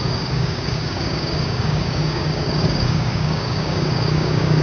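Insect chorus droning steadily on one high, unbroken pitch, over a low, steady rumble.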